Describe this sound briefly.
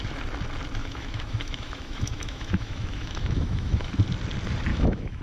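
Mountain bike tyres crunching and crackling over a gravel path while riding, with wind on the microphone.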